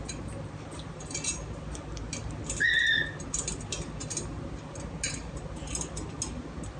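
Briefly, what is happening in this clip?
Two yellow-crowned amazon parrots' beaks clicking, crunching and scraping on a small wooden toy as they tug and chew at it, in irregular runs of sharp crackly clicks. One short high squeak late on.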